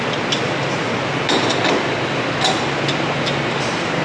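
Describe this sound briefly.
Scattered metal clicks, knocks and clanks as a metal part and hand tools are handled and worked in a bench vise.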